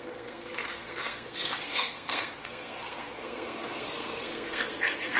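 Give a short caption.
Single-edge razor blade scraping and trimming the cured fiberglass and resin along the edge of a wood-sheeted foam panel: short rasping strokes in several quick runs with pauses between.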